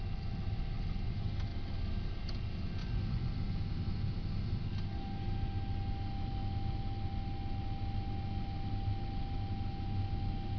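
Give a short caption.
John Deere 7930 tractor's six-cylinder diesel engine running steadily under load while pulling a manure spreader, heard inside the cab.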